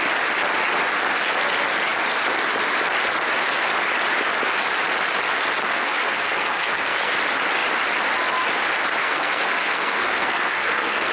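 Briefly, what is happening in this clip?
Concert audience applauding, a dense, steady clapping.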